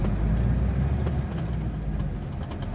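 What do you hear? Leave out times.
Truck engine heard from inside the cab, pulling away from a standstill and running along, its note rising and falling several times as it accelerates and eases off. There are a few faint clicks and rattles in the cab.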